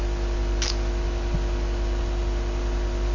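Steady low electrical hum with one short, sharp click about half a second in.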